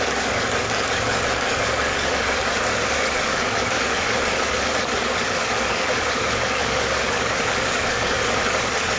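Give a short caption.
2008 Pontiac G5's 2.2L Ecotec four-cylinder engine idling steadily, heard close up in the open engine bay. The engine has an intermittent random misfire (code P0300) that makes it idle a bit rough.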